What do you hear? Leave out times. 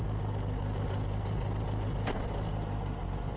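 Engine of a Ford Fiesta rallycross car, very loud inside the cabin.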